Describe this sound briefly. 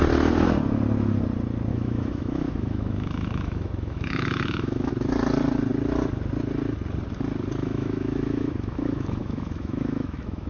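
Dirt bike engine running close to the microphone while riding a wooded single-track trail. The revs rise and fall as the throttle is worked.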